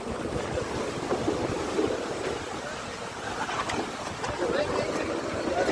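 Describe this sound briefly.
Heavy rain and strong storm wind, gusts buffeting the phone's microphone with a constant rumble and hiss.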